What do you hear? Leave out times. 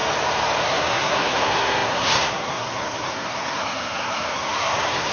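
Semi truck driving on a wet road, heard inside the cab.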